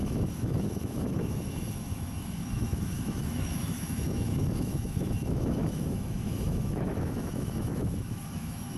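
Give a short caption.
Business jet standing with its turbine running, a steady high-pitched whine over a low rumble, with wind buffeting the microphone.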